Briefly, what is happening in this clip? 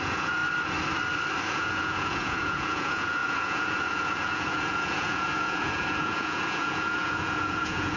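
Engine of a road construction machine running steadily, with a high steady whine over a low rumble.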